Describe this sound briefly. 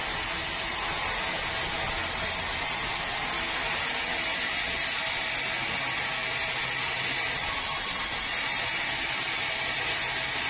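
Sawmill's vertical band saw running steadily as it saws a large red meranti log, a dense, even mechanical din.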